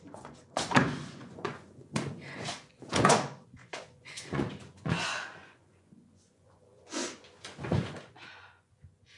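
A series of irregular bangs and thumps, about eight heavy ones spread unevenly with lighter knocks between them.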